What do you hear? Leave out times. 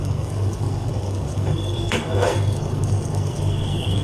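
A steel spoon stirring a simmering potato and pea curry in a non-stick pan.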